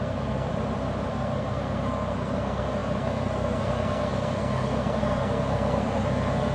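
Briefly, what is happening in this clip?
Tractor-mounted Genesini Grecale multi-row mist sprayer at work: a steady tractor engine note with the rush of the sprayer's air fan, slowly getting louder as it comes closer.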